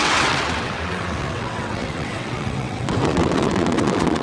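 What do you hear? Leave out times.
Fireworks display.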